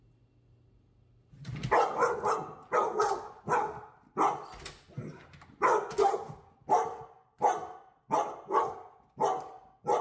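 A dog barking repeatedly in quick, sharp barks, about two a second, starting about a second in. It is alert barking at a squirrel outside the glass door.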